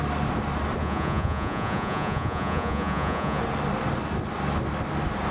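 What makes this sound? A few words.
boat engine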